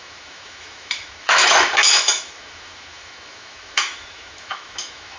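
Metal clutch parts of a Hangkai 3.6 hp outboard being lifted off their studs and set down on a workbench: a click, then a short metal-on-metal clatter, the loudest sound, and a few lighter clinks near the end. The parts are worn-out clutch shoes, worn down to the steel.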